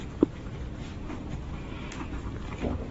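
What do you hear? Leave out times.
Ballpoint pen writing on a ruled notebook page: faint scratching of the pen strokes.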